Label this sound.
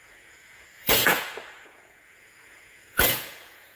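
air rifle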